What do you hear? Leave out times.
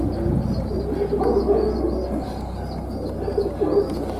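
Pigeons cooing close by, in soft, pulsing, repeated phrases.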